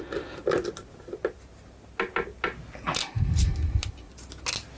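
Scattered small clicks and taps as the plastic and metal parts of a Weller desoldering handpiece are handled and fitted together, with a dull knock a little over three seconds in.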